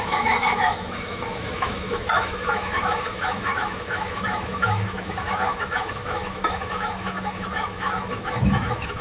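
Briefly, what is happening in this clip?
A spoon stirring and scraping in a cooking pot in soft, repeated strokes.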